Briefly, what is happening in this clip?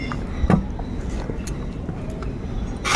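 Green bananas being cut on a boti, a curved upright blade fixed to a wooden base.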